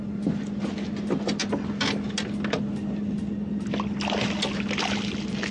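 A steady low hum from the boat, with short knocks of water against the hull. From about four seconds in, a hooked speckled trout splashes at the surface as it is reeled to the boat.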